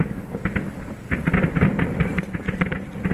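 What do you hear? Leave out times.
Distant fireworks going off.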